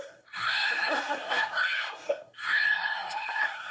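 Men laughing hard in high-pitched bursts broken by breaths, with one long, held high squeal of laughter about two-thirds of the way in.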